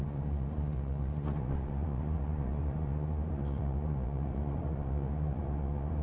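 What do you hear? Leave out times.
Cabin noise in an Airbus A350-900 lifting off and climbing: its Rolls-Royce Trent XWB engines at takeoff thrust and the rush of air make a steady, loud, low-pitched roar.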